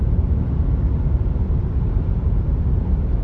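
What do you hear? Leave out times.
Steady road noise of a car driving along a bridge, heard inside its cabin: an even low rumble of tyres and engine with no breaks.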